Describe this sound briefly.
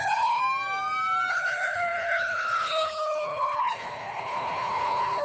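Emergency vehicle sirens going past.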